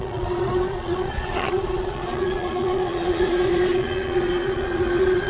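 Traxxas TRX4 RC crawler trucks running through shallow water: a steady electric motor and gear whine of slightly wavering pitch, over the splashing of their tyres in the stream.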